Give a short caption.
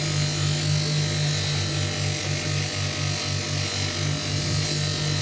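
Power tool running steadily, with an abrasive rubbing against a steel machete blade as it is polished.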